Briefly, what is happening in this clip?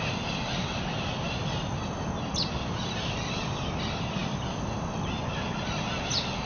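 Outdoor ambience of a steady insect and bird chorus.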